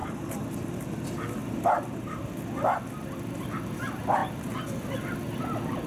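A dog barking: three short, sharp barks spaced about a second apart, with a few fainter yips around them.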